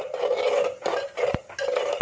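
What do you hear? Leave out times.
A spoon stirring curd into cooked vegetables in a clay pot, swishing through the thick wet mixture and scraping and knocking against the earthenware in a steady rhythm of strokes.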